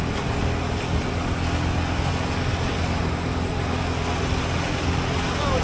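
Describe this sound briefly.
Motorcycle engine running steadily at low speed while riding, with wind noise on the microphone.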